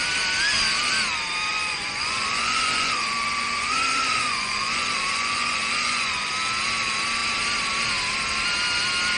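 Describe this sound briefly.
Pavo30 ducted FPV quadcopter's 3800 KV brushless motors and propellers whining, the pitch wavering up and down with the throttle.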